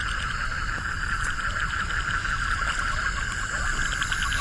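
Night chorus of frogs and insects: a steady high drone with short trains of rapid pulsed calls above it, and a soft bump just before the end.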